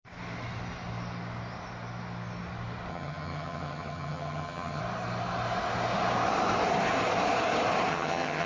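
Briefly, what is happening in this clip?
Two Stadtbahn light-rail trains passing one after the other on ballasted track, their wheels running on the rails. The first grows louder to a peak as it goes by.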